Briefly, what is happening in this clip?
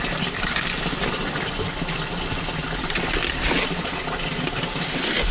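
Water running steadily from a hose over a fish-cleaning table, a constant hiss, with a few short clicks scattered through it.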